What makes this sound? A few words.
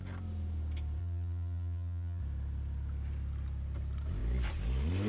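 car engine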